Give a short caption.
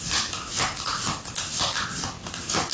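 Tarot cards being shuffled by hand.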